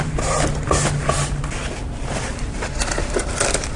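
Paper towel faintly rustling and rubbing as it wipes melted cheese off the ridged non-stick plate of a Hamilton Beach panini press, with a couple of soft clicks.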